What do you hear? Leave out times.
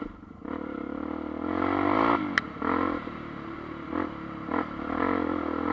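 Onboard sound of a 250 cc single-cylinder four-stroke enduro motorcycle riding a rocky forest trail. The engine rises and falls with the throttle and drops off briefly several times, with rattles and a few sharp knocks from the bike over the rough ground.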